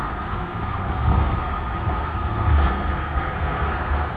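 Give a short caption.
Road traffic on a city street, heard while riding past queued cars and a bus: engines running.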